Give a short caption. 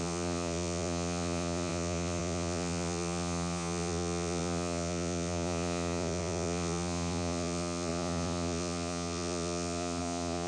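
Chevy Nova's engine held at high revs through a long burnout while the rear tyres spin on the pavement, over a steady hiss.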